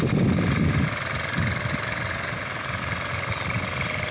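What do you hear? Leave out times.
An engine running steadily.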